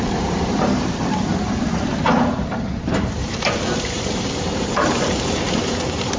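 Quail sizzling on a hot gas grill, with a few sharp clicks of metal tongs against the grate as the birds are turned, the loudest about one and a half seconds in.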